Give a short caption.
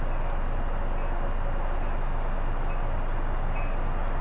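Amtrak Keystone push-pull passenger train approaching on the electrified main line, with a steady rumble of wheels on rail.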